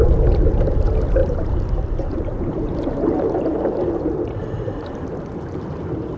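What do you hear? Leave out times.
Ambient sound-design drone.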